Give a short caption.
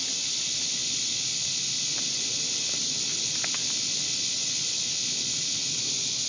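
Steady high-pitched chorus of insects in the evening woods, unbroken throughout, with a few faint clicks over it.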